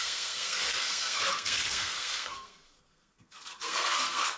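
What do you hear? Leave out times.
A hand float rubbing over freshly applied cement render, smoothing the surface: a continuous gritty scraping, broken by a few short pauses between strokes.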